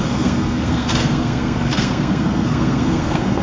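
Steady low rumbling background noise, with a couple of faint sharp clicks about a second and two seconds in.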